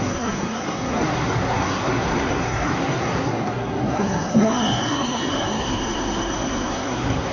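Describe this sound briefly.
Okuma LB25 CNC turning center running a part program, its 40 HP spindle turning the chuck with a steady hum and a high whine.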